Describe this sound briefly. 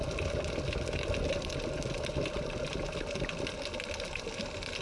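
Underwater sound on a scuba dive, heard through the camera's housing: a steady whirring drone.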